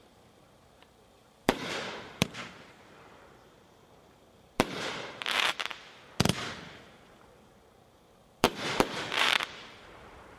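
Phantom 'Guns of Navaronne' 12-shot consumer firework cake firing shots one at a time: about six sharp bangs of launches and aerial bursts, spaced irregularly, some followed by a brief hiss.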